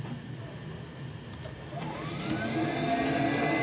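GMC Envoy's electric secondary air injection pump switching on about halfway through, its motor whine rising in pitch as it spins up and then holding a steady tone.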